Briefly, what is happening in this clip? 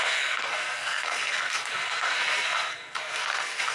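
Battery-operated toy dinosaur's gear motor running, a continuous clatter of small plastic gears.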